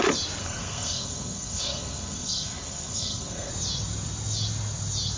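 A brief knock about a quarter second in, as a small battery is set down in the scooter's battery tray. Then insects call steadily, each short call falling in pitch, about one every three-quarters of a second.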